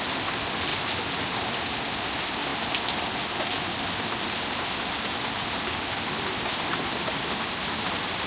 Soft Rain Ambience edlarez vsnr
ambience, rain, raining, soft, weather